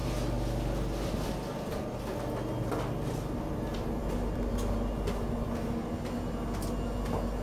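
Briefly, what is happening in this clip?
Steady hum inside a TGV Duplex double-deck carriage.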